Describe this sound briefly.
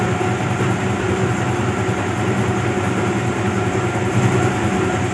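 Steady low hum with a few faint steady tones over it, unchanging throughout.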